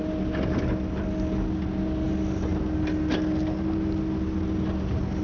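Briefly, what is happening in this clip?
An engine running steadily at a constant speed, with a few sharp knocks or rattles.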